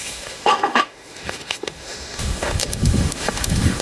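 A cast-iron pot lid clinking as it goes onto the pot, then several light knocks of metal on metal. A low rumbling noise runs through the last second and a half.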